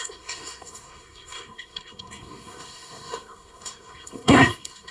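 Soft mouth and handling sounds of someone eating spooned custard apple flesh, then one loud, short thump about four and a half seconds in.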